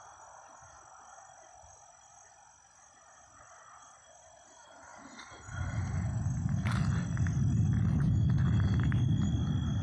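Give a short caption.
Thunder rumbling.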